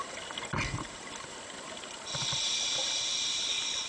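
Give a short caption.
Underwater scuba sounds.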